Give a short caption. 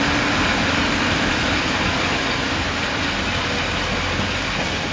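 FS ALn 668 diesel railcar set rolling past close by: diesel engine and wheel-on-rail noise.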